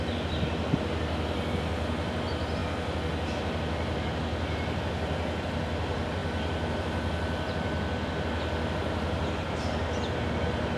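Steady low rumble of a large container ship passing under engine power, with a faint steady high tone over it.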